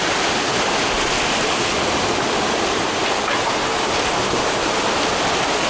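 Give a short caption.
Steady rush of sea water and wind around a sailing catamaran's hull as it surfs fast downwind through big waves.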